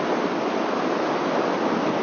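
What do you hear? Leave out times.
Mountain creek running with a steady, unbroken rush of water.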